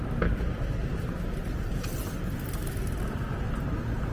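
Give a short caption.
City street traffic: a car's engine running close by over a steady low rumble of traffic.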